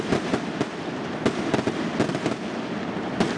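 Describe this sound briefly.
A loud, unbroken barrage of firecrackers and fireworks going off together: a dense crackle of rapid pops with sharper bangs scattered all through it and no pause.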